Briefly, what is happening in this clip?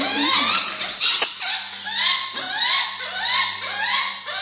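Hatch-year male Cooper's hawk, held in the hand for banding, calling over and over.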